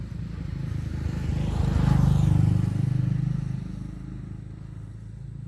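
A motor vehicle passing by on the road, its engine and tyre noise swelling to a peak about one and a half to two and a half seconds in and then fading away.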